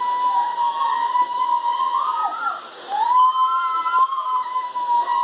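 Two long, high whistle-like notes, each sliding up into a steady pitch, held for close to three seconds, and bending away at the end, with a short break between them. Under them runs the steady rush of a small waterfall pouring into a pool.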